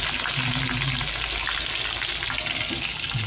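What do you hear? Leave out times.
Hot oil sizzling and crackling steadily as slabs of tempeh deep-fry in a wok.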